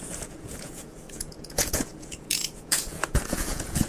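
Cardboard shipping box being handled and pulled open by hand: scattered crunches, scrapes and clicks of cardboard, with a few sharper ones about two and three seconds in.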